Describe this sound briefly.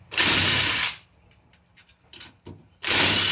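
Cordless drill with a 10 mm socket spinning bolts out of a supercharged intake manifold.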